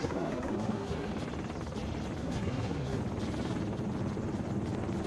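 Black Hawk helicopter hovering, its rotor beating with a rapid, steady chop over a deep rumble.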